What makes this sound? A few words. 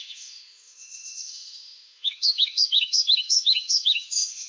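bird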